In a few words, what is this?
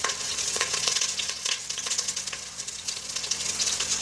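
frying onions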